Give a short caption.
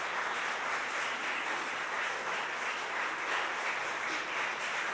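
A small audience applauding.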